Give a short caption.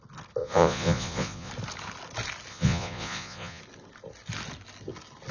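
Plastic wrapping crinkling and rustling as it is pulled off a frozen whole chicken by hand, in irregular crackles with small clicks.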